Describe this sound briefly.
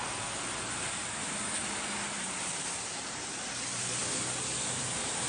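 Busy road traffic on a wet street: a steady hiss of tyres on wet asphalt, with engines humming underneath.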